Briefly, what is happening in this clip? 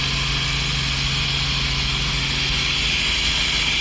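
Light helicopter in steady cruise heard from inside the cockpit.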